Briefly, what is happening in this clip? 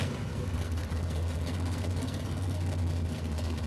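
V8 engines of 1960s super stock drag-racing Dodges running at low speed as the cars pull slowly away, a steady low engine note.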